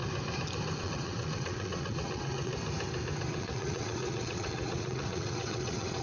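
An engine running steadily, a continuous low drone with no change in speed.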